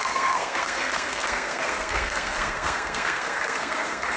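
Audience applauding in a hall: a steady spread of clapping, with one short held call near the start.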